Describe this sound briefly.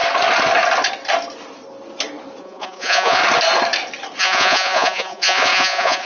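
Predator 212 single-cylinder engine's recoil starter pulled over and over, about eight pulls in two runs of four with a short pause between, the engine turning over without catching because the idle screw is backed all the way out.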